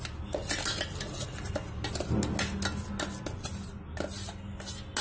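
A spatula stirring and scraping coarse ground makhana-and-cashew powder in a ceramic bowl, with irregular clinks and scrapes against the bowl and a sharper knock near the end.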